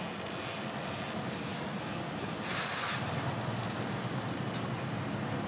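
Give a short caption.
Water hissing into steam on a hot forged axe blade.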